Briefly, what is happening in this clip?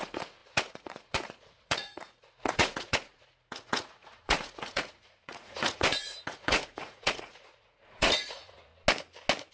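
Handgun shots fired in fast strings and quick pairs during a USPSA stage run.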